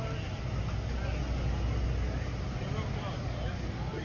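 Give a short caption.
A steady low rumble runs throughout, with people talking over it in the background.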